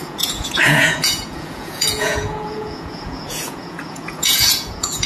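Two metal forks clinking and scraping against a ceramic plate of noodles in scattered short clinks, with a louder short mouth noise about half a second in and a cluster of louder clatter near the end.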